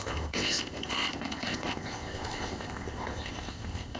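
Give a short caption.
Plastic zip tie being threaded and pulled tight, its ratchet clicking in short quick runs.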